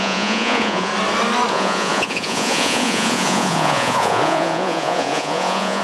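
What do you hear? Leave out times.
Subaru Impreza rally cars' turbocharged flat-four engines revving hard, the pitch climbing and dropping through quick gear changes, across several short passes cut together.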